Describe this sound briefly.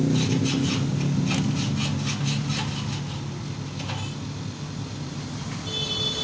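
Arc welding with a stick electrode on steel: the arc crackles and sizzles over a steady low hum.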